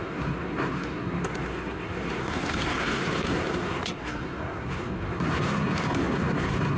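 Nylon fabric of a Coleman Cimarron dome tent rustling and swishing as the tent is collapsed and dragged over its groundsheet, with scattered light clicks and one sharp click about four seconds in.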